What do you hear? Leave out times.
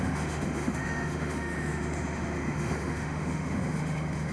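Komatsu PC200 hydraulic excavator's diesel engine running steadily while it digs and loads dirt into a dump truck, with scattered knocks and clunks from the bucket and dirt.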